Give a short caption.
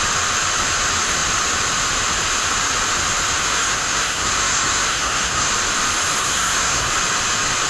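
Steady, loud hiss of recording noise, unchanging throughout, with no other distinct sound.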